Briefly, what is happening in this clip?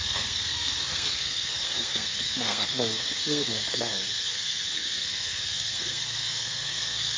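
Steady high-pitched drone of insects in the forest.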